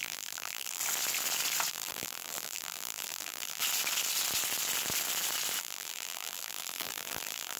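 Hot oil with mustard seeds and curry leaves sizzling and crackling in a steel kadai as whole tomatoes are set into it, with a few sharper pops standing out.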